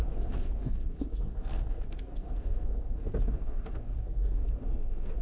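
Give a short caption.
Jeep crawling up a rocky trail: a steady low engine and road rumble with frequent short knocks and crunches of tyres over loose rock.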